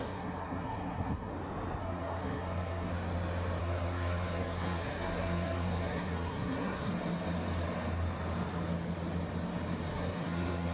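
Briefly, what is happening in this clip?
Red railway locomotives running light, approaching and passing on the line with a steady low hum of their motors.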